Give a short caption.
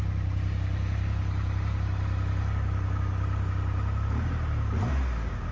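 2020 Triumph Rocket 3R's 2,458 cc inline three-cylinder engine idling steadily in neutral.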